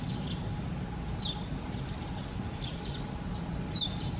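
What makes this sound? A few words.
shrike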